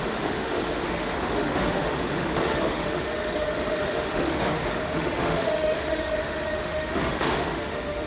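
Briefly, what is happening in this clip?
Pullman Standard R46 subway train departing an underground station, its motors whining up in pitch as it pulls away and its wheels clacking over rail joints.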